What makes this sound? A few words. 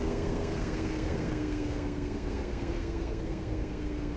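motorcycle engine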